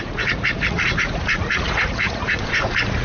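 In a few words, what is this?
duck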